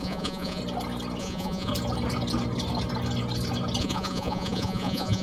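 Aquarium water trickling and dripping, a steady patter of many small irregular splashes over a constant low hum.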